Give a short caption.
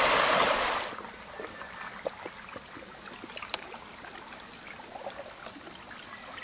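Steady rush of moving water.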